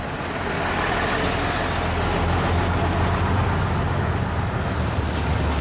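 Hino bus's diesel engine running as the bus pulls away from the stop and passes close by, its low rumble growing louder about one and a half seconds in.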